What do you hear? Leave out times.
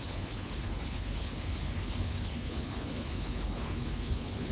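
Steady, shrill insect chorus droning without a break, with a low steady hum underneath.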